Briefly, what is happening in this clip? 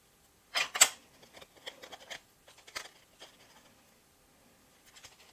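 Hands handling clear acrylic cutting plates, a thin metal cutting die and card stock: scattered light clicks and scratchy, papery rustling.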